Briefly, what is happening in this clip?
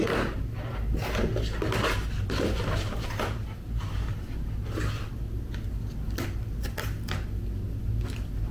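Hands handling a Cricut cutting mat with freshly cut glitter cardstock.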